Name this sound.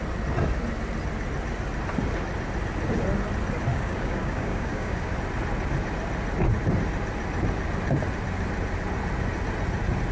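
traffic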